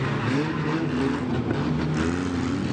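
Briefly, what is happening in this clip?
Several demolition-derby cars' engines revving hard together, their pitch rising and falling as they accelerate and push, with a few knocks of cars colliding.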